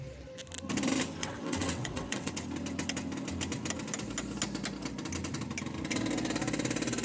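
A small two-stroke motorcycle engine runs unevenly, starting about half a second in, with rapid irregular sharp pops over its hum.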